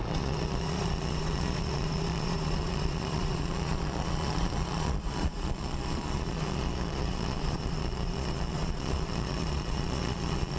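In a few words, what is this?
motorcycle engine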